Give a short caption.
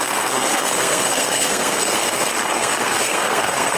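Camera drone's motors and propellers buzzing steadily, heard from the aircraft itself, with a constant high whine.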